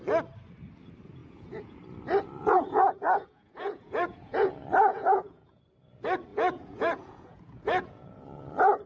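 Kangal shepherd dogs barking at each other in a face-off: sharp, repeated barks in quick runs of two to five, with short pauses between the runs.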